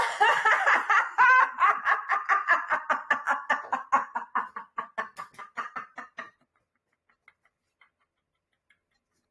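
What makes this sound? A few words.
laughter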